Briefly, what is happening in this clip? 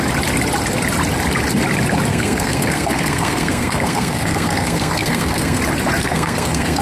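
Steady trickle of running water: an even hiss with faint small ticks scattered through it.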